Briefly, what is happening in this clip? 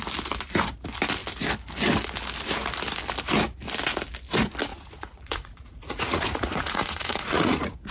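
Thick clay slime with a crunchy snow-fizz texture being pressed and folded by hand, giving a dense run of crackly, crushing pops.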